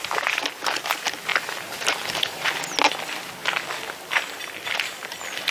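Footsteps walking outdoors, a run of irregular scuffs and crunches, with one sharp knock about two and a half seconds in.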